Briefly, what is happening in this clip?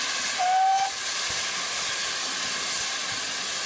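A GWR Hall class steam locomotive standing with its safety valves blowing off: a loud, steady hiss of escaping steam, the sign that the boiler is at full pressure.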